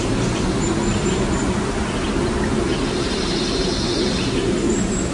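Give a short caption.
Looped outdoor ambience: short high chirps and buzzes over a steady low hum.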